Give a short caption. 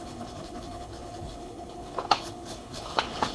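Pencil scratching on drawing paper: a quiet stretch.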